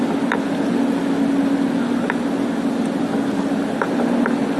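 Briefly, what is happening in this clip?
Small waves slapping against the hull of an inflatable stand-up paddleboard: sharp taps at irregular intervals, about eight in all, over a steady hiss and low hum.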